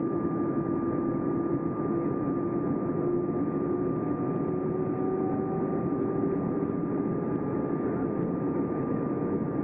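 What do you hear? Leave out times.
Cabin noise of an Airbus A320 airliner on descent: a steady rush of air and jet engine with a constant whine.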